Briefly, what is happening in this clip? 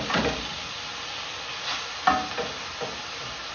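Lamb sizzling as it fries in a skillet while a wooden spoon breaks it up and stirs it, with several short scrapes and knocks of the spoon against the pan over a steady sizzle.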